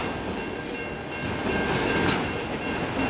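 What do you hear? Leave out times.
Freight train of auto rack cars on flat cars rolling past close by: a steady rumble with the clickety-clack of steel wheels over rail joints and scattered clanks. A grade-crossing bell rings with a steady high tone throughout.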